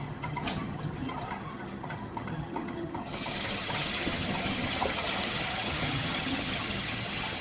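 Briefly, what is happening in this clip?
A whisk stirring a butter-and-flour roux in a saucepan, with a few light ticks against the pan.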